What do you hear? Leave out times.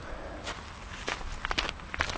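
Footsteps on frosted grass close to the microphone.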